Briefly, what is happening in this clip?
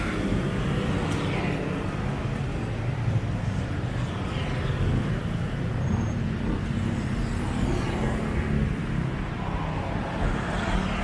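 Road traffic on a city street: a steady engine rumble, with several vehicles passing by in turn.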